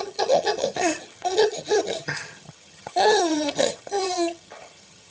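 Baby laughing and babbling in short bursts, with two high, falling squeals about three and a half seconds in and a louder laugh starting just before the end.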